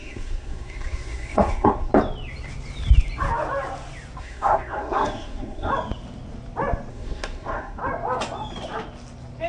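Three quick, sharp knocks on a front door about one and a half seconds in, followed by faint, muffled sounds from inside the house.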